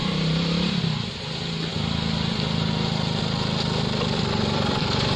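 Motorcycle engine approaching, growing steadily louder as it comes nearer.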